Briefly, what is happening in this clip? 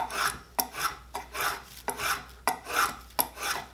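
Spokeshave cutting shavings from a hickory handle.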